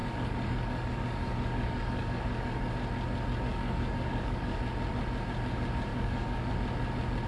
heater blowing 02
I recorded a heater. Could work for any sort of fan though.
ventilation, fan, heating, noise, blow, blower, vent, conditioning, blowing, heater, humming, hum, wind, industrial, mechanical, ac, machine, air, air-conditioning, ventilator